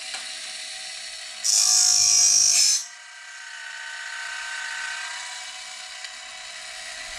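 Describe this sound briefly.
Sawmill bandsaw blade sharpener running: its grinding-wheel motor hums steadily while the blade is advanced tooth by tooth.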